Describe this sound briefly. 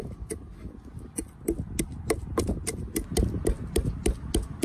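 Rapid, regular chopping with a knife on a cutting board.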